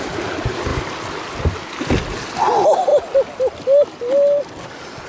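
River water rushing around an inflatable PVC boat running a rocky riffle, with a couple of knocks about one and a half seconds in. Past the middle comes a run of short squeaks, about six, the last one longer, like the boat's rubbery tubes rubbing.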